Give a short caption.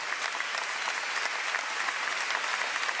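A large crowd applauding steadily: a dense clatter of many hands clapping at once.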